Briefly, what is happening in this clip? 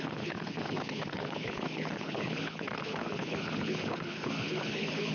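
Motorboat engine running steadily at speed, with wind buffeting the microphone.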